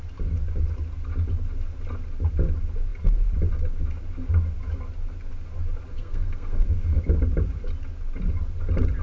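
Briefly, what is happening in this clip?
Wind rumbling on the microphone of a small sailboat under way, with water sloshing and splashing against the hull.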